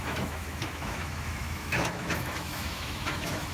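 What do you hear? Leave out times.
Komatsu PC450 excavator's diesel engine running steadily under load while the bucket digs rock, with loose rocks knocking and clattering.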